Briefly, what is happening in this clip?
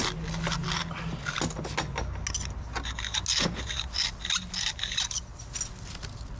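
Copper pipe fittings and hand tools clinking and knocking as they are picked up and handled, with scattered sharp clicks, over a steady low hum.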